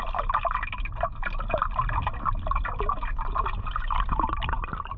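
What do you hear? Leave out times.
Water heard through a submerged camera: a muffled wash of crackling, bubbling water noise.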